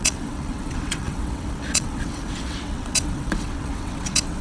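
Short, faint clicks from key presses on an alarm control panel's touch keypad, about six at uneven intervals while a menu is stepped through.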